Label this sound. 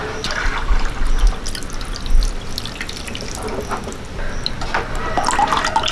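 coconut grating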